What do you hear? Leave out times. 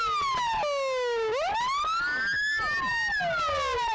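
Police car siren, loud.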